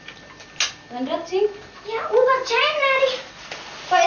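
A young child's high voice talking, without clear words, preceded by a single sharp click just under a second in.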